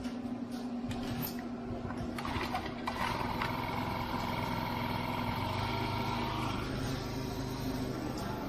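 Screed Demon power screed's small gas engine running steadily as the vibrating blade strikes off wet concrete, with a higher whine joining in from about two and a half seconds in to about seven.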